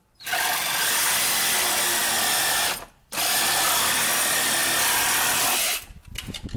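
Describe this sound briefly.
Reciprocating saw running in three cuts through the fender flare's bracket pieces.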